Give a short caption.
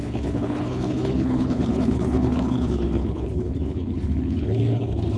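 A car engine running.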